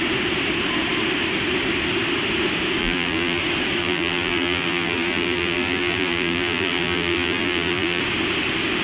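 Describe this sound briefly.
Steady rush of a waterfall, an even noise with no breaks.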